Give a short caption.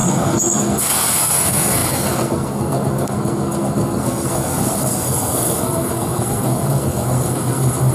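Vintage Baltimore electric streetcar No. 4533 moving slowly along the track.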